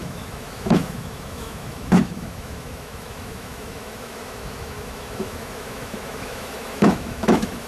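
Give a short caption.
Honeybees buzzing steadily, with five sharp wooden knocks as the emptied nuc box is tapped to shake the last bees down into the hive.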